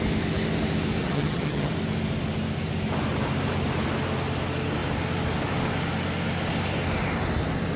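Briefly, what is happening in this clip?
Cummins N14 inline-six diesel engine of a 350 kW generator set running steadily under load during a load test, with a faint steady high whine above the engine note.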